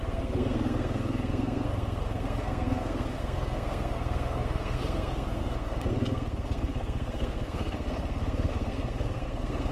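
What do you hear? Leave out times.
Motorcycle engine running as the bike is ridden along, with wind and road noise.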